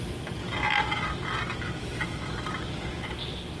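A marble rolling and clicking lightly down a 3D-printed plastic staircase, with a slightly louder sound about a second in followed by faint scattered ticks.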